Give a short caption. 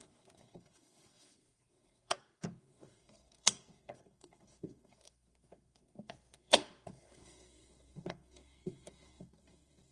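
Plastic retaining clips of a Mitsubishi Minicab's door trim panel being pried loose: scattered sharp clicks and knocks, several loud pops, with faint scraping and rustling of the panel between them.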